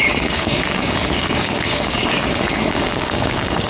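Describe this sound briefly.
Water from a thin hose off a mini water pump trickling and splashing onto a muddy toy motorcycle and wet sand, a steady patter of small drips.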